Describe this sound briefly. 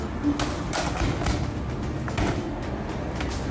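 Irregular sharp knocks and clacks from a roti canai cook working at a steel counter and flat griddle, about eight in all.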